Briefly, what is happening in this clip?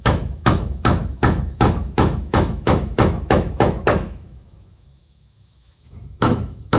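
Hammer driving nails into wooden planks in repeated runs of sharp blows with short pauses between.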